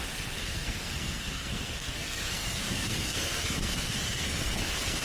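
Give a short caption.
Steady rushing in-flight noise of a flexwing microlight trike: wind and engine blended into an even hiss.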